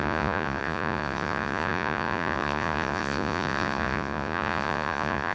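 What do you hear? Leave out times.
Strong wind buffeting the microphone over choppy water lapping and splashing against a kayak hull.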